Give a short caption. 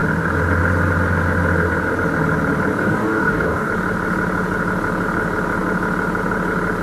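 Toyota Land Cruiser engine running at low revs while the four-wheel drive crawls along a sandy off-road track, the engine note rising and falling slightly.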